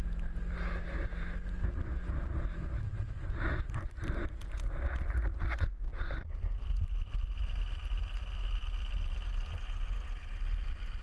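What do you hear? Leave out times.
Snowmobile engine running while riding over snow, its pitch wavering up and down with the throttle, with wind buffeting and knocks on the microphone.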